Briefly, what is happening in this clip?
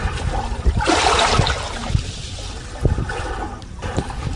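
Small ripples of shallow seawater washing up onto a sandy beach.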